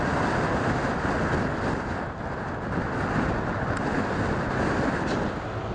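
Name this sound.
wind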